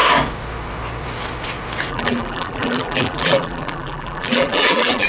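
Steel cleaver slicing raw lamb into strips on a wooden cutting board: short scraping strokes of the blade drawn through the meat and against the board. One longer stroke comes at the start, then a few separate ones, with a quick cluster near the end.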